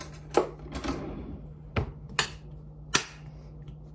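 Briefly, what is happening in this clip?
Knocks and clatter of kielbasa pieces and a utensil in a frying pan, as the pieces are put in and moved around to brown.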